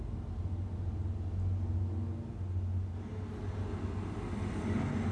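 Film soundtrack played through a home-theatre speaker system: a deep, steady vehicle rumble that starts abruptly, with a rushing truck-engine noise building from about three seconds in as the truck approaches.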